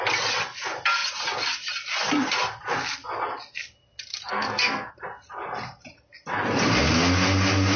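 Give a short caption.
Irregular scraping and knocking of a steel rod working concrete mix around the block machine's steel feed box.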